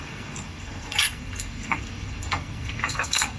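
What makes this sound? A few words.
metal parts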